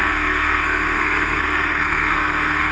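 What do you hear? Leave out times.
Light single-engine piston airplane's engine and propeller running steadily in flight, heard from inside the cockpit.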